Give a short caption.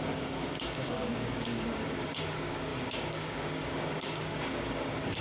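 Steady hum of a laser welding machine's cooling fans.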